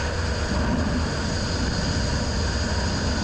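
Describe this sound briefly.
Racing riverboat's outboard engine running steadily at speed, heard from aboard the boat: a constant low drone with a thin steady whine over it.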